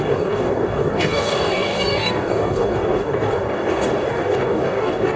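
A single blast of the race committee boat's air horn about half a second in, lasting about a second: it swoops up briefly, then holds one steady tone. Behind it, steady wind and water noise.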